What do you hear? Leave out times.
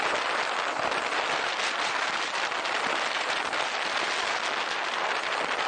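Motorcycle riding at a steady cruise: a constant rush of wind on the camera microphone mixed with the bike's engine and road noise, with no change in speed.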